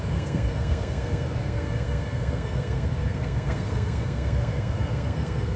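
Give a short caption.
A steady low rumble with a faint hum, and a few light clicks and knocks scattered through it.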